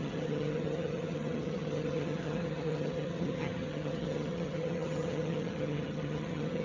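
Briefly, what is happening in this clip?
Overhead crane running as it carries a suspended locomotive diesel engine, a steady electric motor whine and hum.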